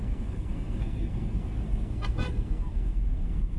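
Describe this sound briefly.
Steady low rumble of engine and tyre noise inside a moving car's cabin.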